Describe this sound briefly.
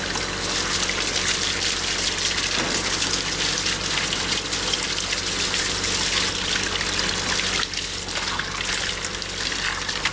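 Mortar pump mixer running steadily, a continuous mechanical hum with a few short knocks.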